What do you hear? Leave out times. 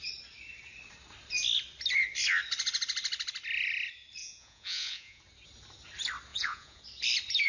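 Javan myna singing.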